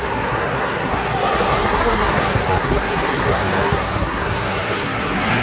Sound effects > Vehicles
Sun Dec 21 2025 (22)
highway, truck